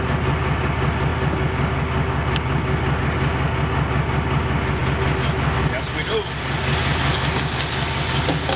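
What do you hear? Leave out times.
Fishing boat's engine running steadily under way, a fast even low pulse with a constant hum over it.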